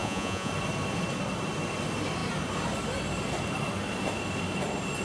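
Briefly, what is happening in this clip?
CTA "L" rapid-transit train noise, steady and continuous, with a thin constant high-pitched whine running through it.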